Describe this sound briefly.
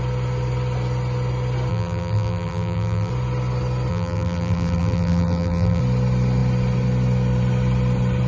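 Teupen Leo 22T tracked spider lift's engine and hydraulic pump running steadily with a steady whine as the boom is lowered and retracted.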